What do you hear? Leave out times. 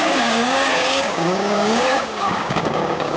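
BMW E46 drift cars revving hard while sliding, the engine pitch swinging rapidly up and down as the throttle is worked, over the constant hiss and screech of spinning tyres.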